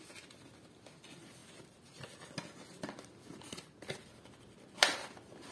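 Cardboard retail box of an SSD being opened by hand and its plastic inner tray slid out: faint rustling and scattered small clicks, with a sharper click about four and a half seconds in.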